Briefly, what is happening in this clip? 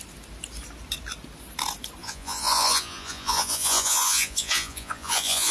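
A small knife scraping the softened outer layer off a water-soaked black block, in short irregular strokes, with the blade clinking against the bowl now and then.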